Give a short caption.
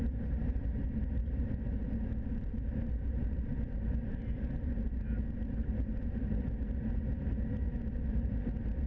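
John Deere S680 combine harvesting corn, heard from inside the cab: a steady, even drone of the engine and threshing machinery under load, with a few constant hum tones.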